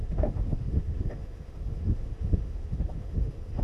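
Wind buffeting the microphone over an uneven low rumble, with small irregular splashes of water slapping against the side of a boat.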